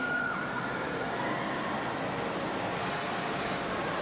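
Swinging pirate-ship ride running: a steady mechanical rumble and rush, with a brief whoosh about three seconds in as the boat swings past.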